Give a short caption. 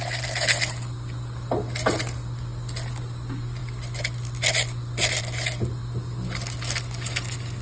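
Irregular rustling, crinkling and light clicks from hands handling sprinkles and silicone muffin cups, over a steady low hum.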